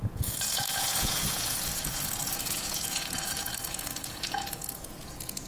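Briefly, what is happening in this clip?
Seaweed rice-paper snack deep-frying in hot oil.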